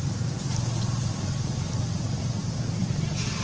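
Steady low rumble with hiss, with a short burst of higher hiss near the end.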